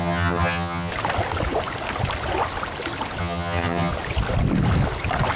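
Wind rumbling on the microphone over lapping water, with a few short splashes from the paddle and kayaks.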